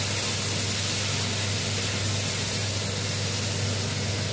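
Steady hiss and sizzle of a curry of fried potato and pointed gourd cooking in the pan just after water was added, over a steady low hum.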